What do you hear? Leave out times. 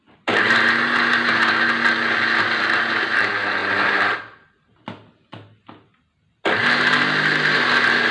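Panasonic countertop blender grinding chopped spices with water into a paste.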